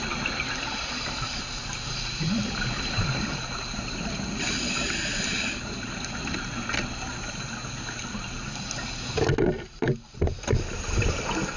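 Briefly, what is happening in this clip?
Underwater sound picked up through a GoPro Session's housing: a steady muffled hiss.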